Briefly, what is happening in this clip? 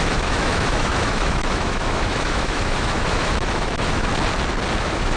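Loud, steady wind noise buffeting the microphone of a camera on a moving scooter, a rushing roar that covers any engine or road sound.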